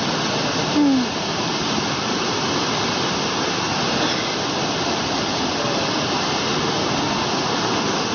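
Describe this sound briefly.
Liffey Falls, a tiered rainforest waterfall, roaring steadily: an unbroken rush of falling water.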